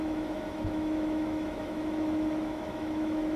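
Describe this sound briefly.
Growatt solar inverter running: a steady electrical hum with overtones over a fan-like hiss.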